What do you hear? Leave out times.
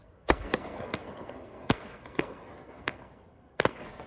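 A 100-shot fireworks cake firing its shells.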